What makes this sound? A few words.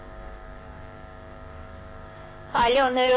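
phone line hum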